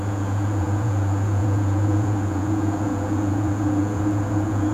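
A steady mechanical hum, with a low drone and a thin high whine above it that hold constant throughout.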